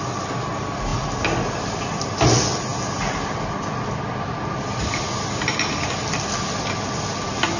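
Dry red lentils being poured from a glass jar into a glass measuring cup and tipped into a stainless-steel mesh sieve: a few light glass clinks and one short, louder rattle of lentils about two and a half seconds in, over a steady hum.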